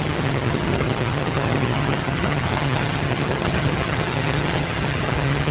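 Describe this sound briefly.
Steady rain falling, an even hiss.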